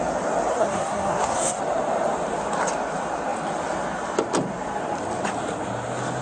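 Steady rustle of jacket fabric rubbing over a body-worn camera as the wearer moves, with a few sharp clicks in the middle. A low steady hum comes in near the end.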